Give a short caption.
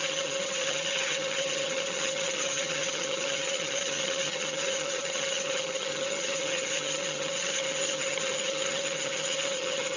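Stick-welding arc from an Esab OK 48.00 7018 2.5 mm electrode burning without a break through an open-root pass, a steady crackling hiss with a constant hum under it.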